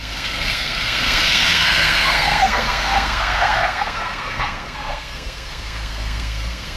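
Bus driving across a wet skid pad sprayed by water jets: a hiss of spray and tyres on wet asphalt, with a brief wavering squeal in the middle, over a steady low rumble.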